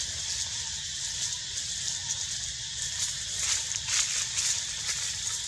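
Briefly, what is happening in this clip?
Steady outdoor background hiss.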